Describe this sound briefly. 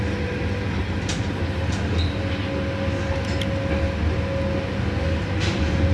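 Ride noise inside a UIC-Z1 passenger coach running along the track: a steady low rumble of wheels on rail, with a few short knocks from the track and several brief, high wheel squeals.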